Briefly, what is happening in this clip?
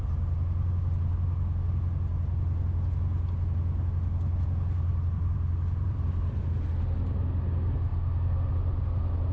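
1986 Chevy C30 dually's 6.0-liter LS V8 pulling the truck along the road, heard from inside the cab as a steady low drone. Its exhaust runs only to the mufflers with no tailpipes, so it runs louder than normal.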